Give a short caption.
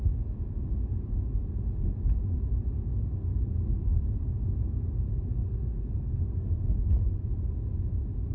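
Car driving on a city street.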